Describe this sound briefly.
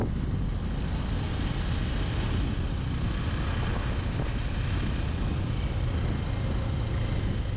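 Bajaj Avenger 160 Street motorcycle being ridden at a steady speed: its single-cylinder engine runs evenly under a low, continuous rumble, with wind noise on the microphone.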